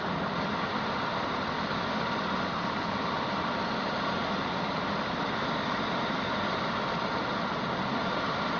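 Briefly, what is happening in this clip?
MBB Bo-105 helicopter's turbine engines starting up.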